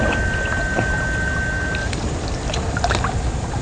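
Shallow water sloshing as an electrofishing pole is worked through a weedy ditch, under a steady low rumble. A thin, steady high whine cuts off about two seconds in, and a few faint ticks and splashes are scattered through.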